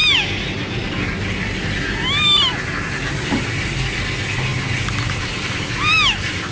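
Newborn kitten mewing three times, each a short high cry that rises and falls in pitch, a few seconds apart, over a steady low background noise.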